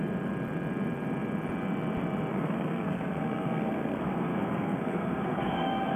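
Fresh Breeze Monster two-stroke paramotor engine running steadily at cruise power in flight, a constant drone with wind rush and no change in pitch.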